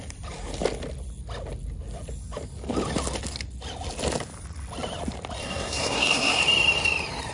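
Scale RC crawler trucks driving over rough trail ground: irregular crunching and clicking of tyres on stones and debris, with a brief high electric-motor whine swelling about five and a half to six and a half seconds in.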